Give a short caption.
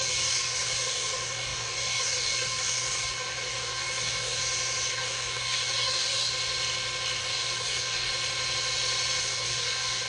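Small benchtop metal lathe: a few clicks and knocks.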